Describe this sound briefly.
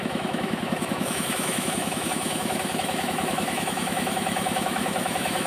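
Band sawmill running steadily, a continuous machine drone with a fast even pulse, as its blade rips a length of coconut wood; a high hiss comes and goes above the drone.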